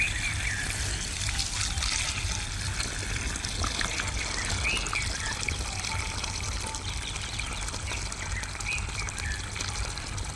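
Water pouring slowly in a thin stream from a plastic bucket into a muddy planting hole, trickling and splashing steadily onto wet soil. This is the first watering of a newly planted guava sapling, poured gently so the soil ball around the roots does not break.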